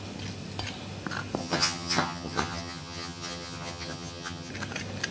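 Metal spoon stirring dry flour in a glass bowl: scattered clicks and taps of the spoon against the glass, a few sharper ones around one and a half seconds in, over a low steady hum.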